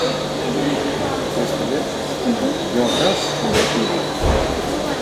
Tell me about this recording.
Zoom H-6 XY-mic on top of the groceries